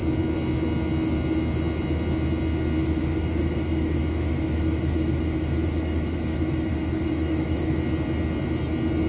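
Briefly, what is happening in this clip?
Jet airliner cabin noise in flight.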